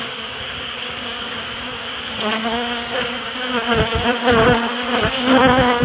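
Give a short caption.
A mass of honeybees humming steadily.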